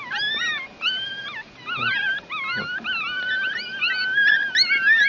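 One-week-old Chihuahua puppies squealing and crying: a steady string of high, rising-and-falling squeaks from several pups at once, growing louder in the second half.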